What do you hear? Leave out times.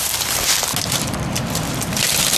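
Footsteps crunching through dry grass and dead leaves.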